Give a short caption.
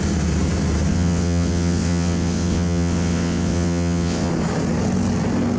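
Heavy diesel road-paving machinery running steadily.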